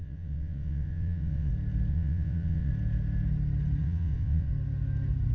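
Kawasaki Ninja 300's parallel-twin engine running under way on the road, a steady engine note whose pitch falls near the end.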